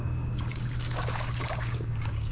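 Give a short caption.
Fly line being stripped in through the rod's guides.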